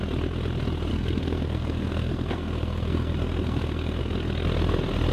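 A 300 kW waste oil burner with its air blower firing flat out into a brick furnace. The flame and blower make a loud, steady roar with a low hum underneath.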